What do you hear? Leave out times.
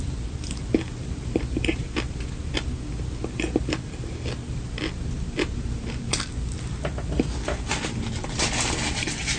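Close-miked chewing of a soft frosted cupcake: wet mouth clicks and smacks in an irregular stream, over a steady low hum.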